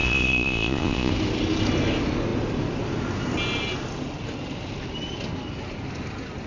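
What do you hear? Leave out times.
Street traffic running steadily, with several short horn toots scattered through.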